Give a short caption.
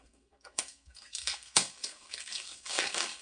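Crinkling of thin plastic film being peeled and torn off a small cardboard cosmetics box, with several sharp snaps of the foil.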